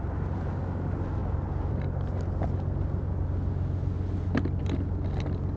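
A folding camp chair being handled and set up on concrete: a scatter of light clicks and knocks, the sharpest about two-thirds of the way through, over a steady low hum.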